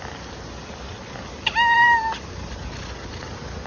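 Kitten meowing: one high, steady meow about half a second long near the middle, and another meow starting right at the end.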